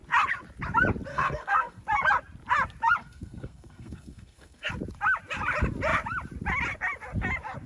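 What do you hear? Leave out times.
A herding dog barking repeatedly at cattle, in quick runs of short barks with two brief pauses.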